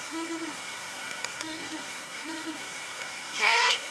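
Great horned owl hooting: a series of four low hoots, the second drawn out and the last two evenly spaced. Near the end comes a short, louder rising call, the loudest sound.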